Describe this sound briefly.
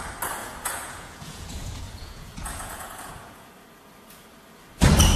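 Table tennis rally.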